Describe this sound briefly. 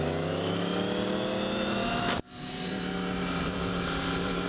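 Triumph Daytona 675's inline-three engine heard on board at riding speed, its revs rising and falling with throttle and gear changes, over a steady rush of wind.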